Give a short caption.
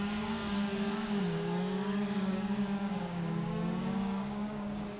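Chainsaw running at high revs, its pitch sagging under load and recovering a few times, as when cutting into wood.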